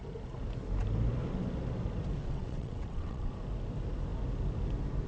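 A car's engine and road noise heard from inside the cabin while driving, a low steady rumble that grows a little louder about half a second in.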